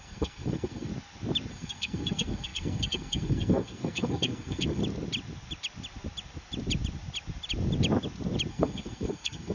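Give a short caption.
Common redshank calling.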